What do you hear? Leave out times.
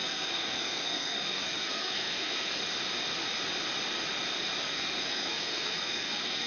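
F-35B Lightning II's Pratt & Whitney F135 jet engine running steadily on the ground: a loud even rush with a high, steady whine on top.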